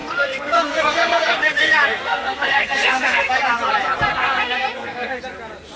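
Overlapping chatter of several people talking and calling out at once, with no single clear voice. There is a brief low thump about four seconds in.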